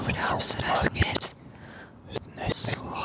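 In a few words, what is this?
whisper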